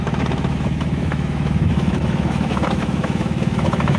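Small engine idling steadily with a fast, even low throb, with scattered light clicks over it.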